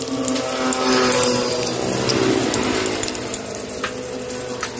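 Metal spoon stirring and clicking against a bowl as a chopped shallot and chili mixture is mixed by hand. Behind it, a passing motor vehicle's engine hums, slowly falling in pitch, and is the loudest sound from about a second in.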